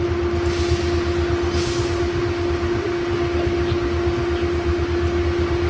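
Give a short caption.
Metrolink commuter train rolling past.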